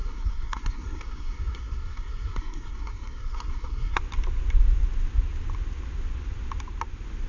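Red fox chewing bait food, giving irregular sharp crunching clicks over a low rumble.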